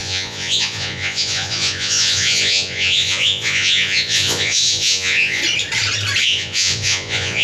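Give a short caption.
Several budgerigars chattering: many short, high chirps and squawks overlapping without a break.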